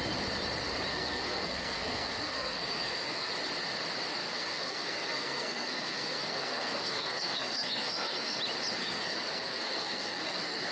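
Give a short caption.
Steady chorus of crickets and other insects, with a fast, even high-pitched pulsing over constant buzzing tones.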